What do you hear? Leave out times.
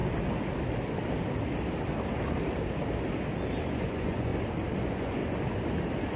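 Steady rush of a waterfall's falling water, an even, unbroken roar.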